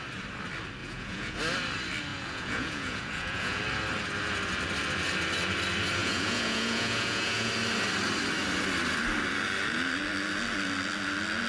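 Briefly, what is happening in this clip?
Motocross bikes at a race start: engines held at revs with a warbling pitch behind the starting gate.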